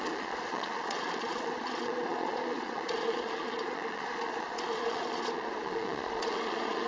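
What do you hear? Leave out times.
Minolta AF 35-80mm f/4-5.6 lens being driven to focus by the camera body's screw-drive autofocus motor: a faint whirr with scattered light clicks, heard over a steady wash of wind and waves.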